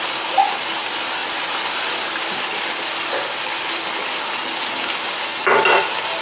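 Ground turkey and tomato spaghetti sauce sizzling steadily in a pan on medium-high heat. Just before the end, two sharp clinks.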